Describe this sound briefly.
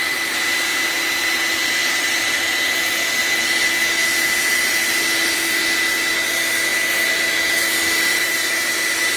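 Shop vacuum rigged as a bee vacuum switched on.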